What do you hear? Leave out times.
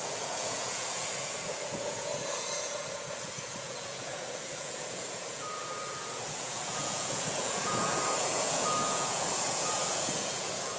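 Heavy earthmoving machinery working on a beach.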